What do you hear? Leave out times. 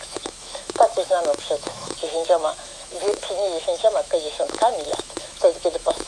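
A woman talking on without pause in a radio broadcast, her voice thin and narrow-sounding, over a faint steady hiss.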